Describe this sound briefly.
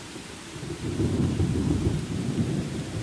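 Thunder over steady rain falling on a tropical forest.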